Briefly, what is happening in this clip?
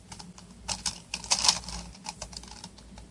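A 5x5 plastic puzzle cube being turned in the hands: quick, irregular runs of plastic clicks and clacks as its layers turn.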